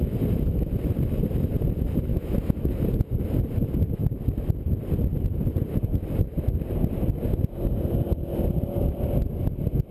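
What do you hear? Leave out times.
Wind buffeting a roof-mounted GoPro on a car driving at highway speed: a loud, steady low rumble of wind and road noise.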